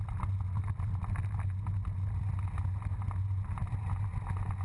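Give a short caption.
Mountain bike rolling fast down a rough dirt and stone trail, heard through a bike-mounted action camera: a steady low rumble of wind and vibration on the microphone, with occasional clatter as the bike goes over stones.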